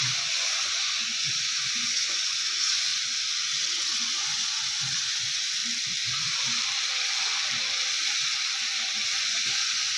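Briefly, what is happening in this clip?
Jalebi batter deep-frying in hot oil in a steel pan.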